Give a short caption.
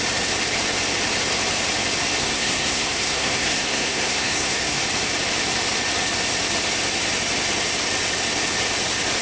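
Engine-driven portable sawmill running steadily, a constant engine drone with a hiss over it.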